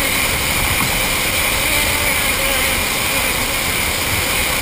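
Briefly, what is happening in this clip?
Honeybees humming faintly and steadily over an open hive.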